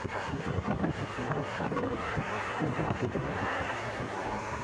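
Wind buffeting the microphone at a moving passenger train's window, over the low rumble of the train running on the track.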